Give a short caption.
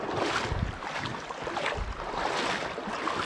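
River water running and splashing over shallow, rippled current, rising and falling in loudness, with occasional wind buffeting the microphone.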